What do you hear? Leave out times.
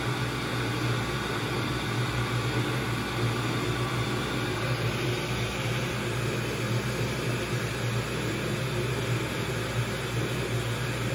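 CO2 laser cutting machine running.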